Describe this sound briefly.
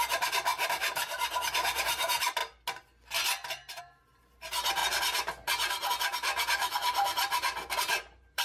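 Hand file rasping across the teeth of a circular saw blade, sharpening them in runs of quick strokes with short breaks.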